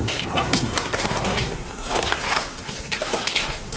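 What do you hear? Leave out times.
Footsteps and bodies pushing through dry vines, stems and debris: a rapid, irregular series of cracks, snaps and scrapes.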